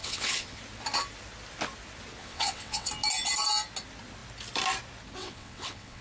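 Camping gear being unpacked and set down on banana leaves: a series of separate knocks, with a quick run of metallic clinks about two and a half to three and a half seconds in from a stainless steel cup and its carabiner.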